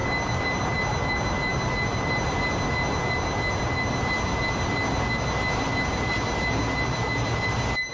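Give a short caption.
Outdoor background noise.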